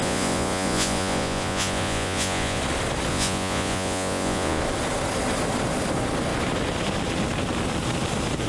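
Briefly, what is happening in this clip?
Bell 407 helicopter running in flight, a steady dense engine and rotor noise.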